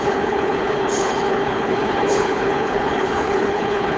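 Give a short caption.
New York City subway train running through the station at speed without stopping. A steady rushing rumble under a held whine.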